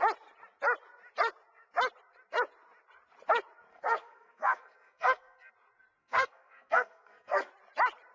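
A dog barking in play, a steady run of short, sharp barks at about two a second, some fifteen in all.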